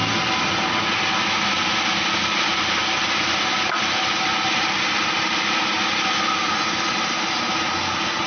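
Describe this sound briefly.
Band sawmill running steadily, its blade cutting very hard acacia wood.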